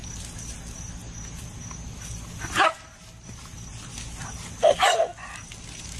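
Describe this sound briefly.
A dog barks and a baby laughs.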